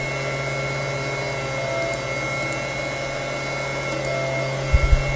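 Steady low electrical hum with faint hiss, the mains hum picked up by the recording microphone. A few faint ticks come about two seconds in and again near four seconds, and a couple of soft low thumps about five seconds in.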